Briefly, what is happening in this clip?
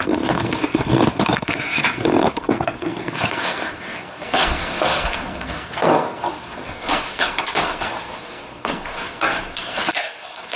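A flat-pack cardboard box being cut open and handled: irregular scrapes, rustles and tearing of cardboard with scattered light knocks.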